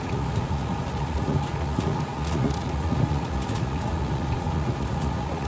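Hand-worked bat-rolling machine turning a 2024 Marucci CATX Vanta alloy bat between its rollers, with scattered light clicks over a steady low hum.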